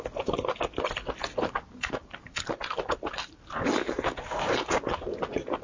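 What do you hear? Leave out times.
Close-miked biting and chewing of crunchy fried skewer food: a dense run of crackling crunches and wet chewing, with a few louder bites now and then.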